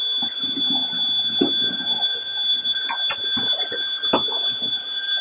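Two cordless stick vacuum cleaners, a Proscenic P8 Max and a Dyson V6, running together over carpet: a steady high-pitched motor whine, with scattered ticks and rattles through the middle as the cleaner heads work the carpet.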